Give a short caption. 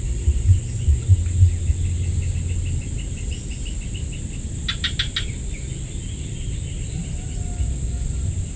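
Steady high-pitched insect drone, broken a few times by short bursts of rapid chirping trills, over irregular low rumbling bumps on the microphone.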